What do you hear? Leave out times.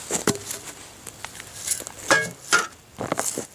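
Scattered knocks, clatters and rustles as a plastic bin lid is handled and settled on a tree stump, with movement in dry leaf litter.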